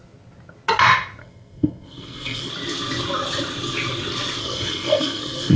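A sharp clack about a second in, then a kitchen tap running steadily for about four seconds, with a low knock just before the water stops.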